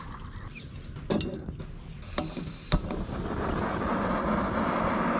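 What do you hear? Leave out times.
A portable gas-canister camping stove being lit: a few clicks and knocks as the pot is set on.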